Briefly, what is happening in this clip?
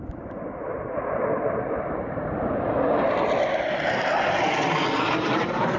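F-15 Eagle fighter jets' twin turbofan engines during a low pass.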